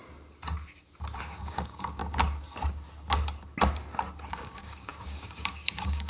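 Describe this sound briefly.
Hands working a toy starship's warp nacelle onto its pylon: irregular small plastic clicks, taps and scrapes, with the part refusing to seat.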